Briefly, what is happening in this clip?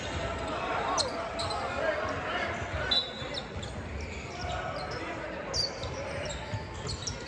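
Basketball game in a large gym: a basketball bouncing on the hardwood court with many short knocks, under indistinct shouts and chatter from players and spectators, echoing in the hall.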